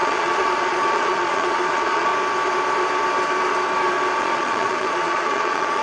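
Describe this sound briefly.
Yanmar YT333 diesel tractor driving at a steady road speed.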